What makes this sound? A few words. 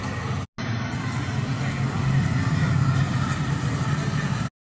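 crowd ambience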